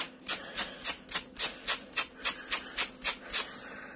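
A hand brush raked rapidly through the acrylic yarn hair of a crocheted dog toy, about a dozen short scratchy strokes at roughly three and a half a second, teasing the yarn out into fluffy fur. The strokes stop a little before the end.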